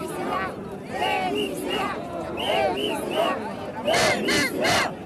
9th day of protests by Romanians dissatisfied with the president.
Romania